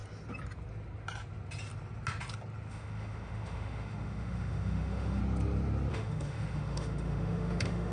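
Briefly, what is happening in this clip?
Metal spoon and fork clinking and scraping on a plate while eating rice.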